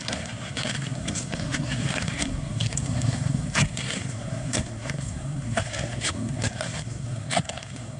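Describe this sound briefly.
A short-handled spade digging into soil.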